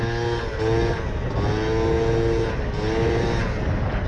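Peugeot Fox moped's 50 cc two-stroke single-cylinder engine running under way, revving up and easing off in four or five short surges as the throttle is worked. The revving drops away about three and a half seconds in.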